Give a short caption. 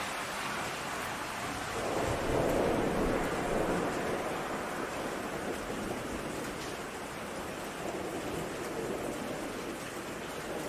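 Steady rain with rolling thunder.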